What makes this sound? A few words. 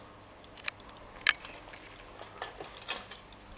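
footsteps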